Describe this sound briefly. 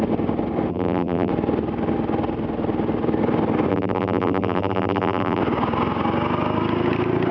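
Polski Fiat 126p's small air-cooled two-cylinder engine running under way.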